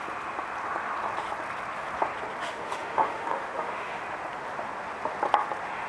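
Puppies eating together from one food bowl: scattered small clicks and crunches of food and the bowl, over a steady hiss.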